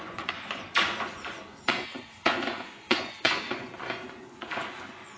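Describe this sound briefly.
Steel oilfield rodline, driven by a bandwheel power, clanking as it jerks back and forth through its guide posts: a run of sharp metallic knocks at uneven spacing, each with a brief ring.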